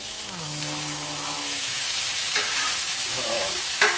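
Tater tots with onion and bell pepper sizzling on a hot steel flat-top griddle as a metal spatula turns and chops through them. The spatula scrapes the plate and strikes it with a sharp clack about four seconds in.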